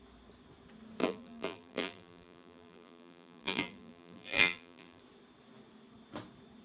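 A spoon clinking and scraping against a glass bowl and a metal cake pan while whipped cream is spread. There are about six short, sharp knocks: three in quick succession, two more a couple of seconds later, the loudest a brief scrape near four and a half seconds in, and a faint one near the end.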